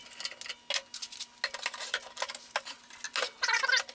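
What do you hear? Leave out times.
Hand-tool work at a wooden workbench: irregular clicks, knocks and short scrapes as screws, tools and bar clamps are picked up, set down and worked.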